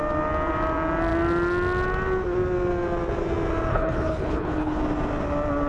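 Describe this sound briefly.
2023 Kawasaki ZX-6R's 636 cc inline-four running hard under way, its pitch climbing and dropping with throttle and gear changes.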